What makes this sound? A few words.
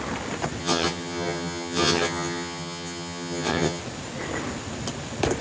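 seam ripper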